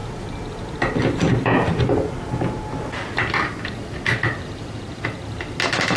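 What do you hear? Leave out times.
Cast iron parts of a 1940 Hercus lathe's cross slide and compound rest clinking and knocking as they are handled and fitted together by hand, with irregular metallic clatters spread throughout.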